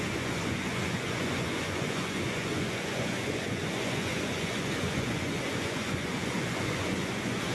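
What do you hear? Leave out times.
Fast, muddy floodwater rushing through a narrow street in a steady, loud torrent that never lets up.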